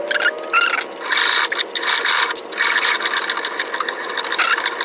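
Domestic sewing machine stitching in short stop-and-start bursts, sewing the binding down on a thick quilted oven mitt.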